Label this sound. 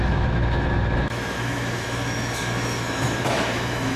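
radish shredder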